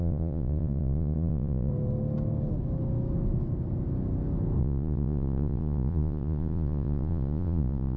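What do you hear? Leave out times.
Cabin sound of a BMW 750d xDrive with its 3.0-litre quad-turbo straight-six diesel. It accelerates.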